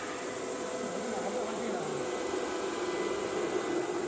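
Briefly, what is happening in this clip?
Woodworking CNC router with an automatic tool changer running.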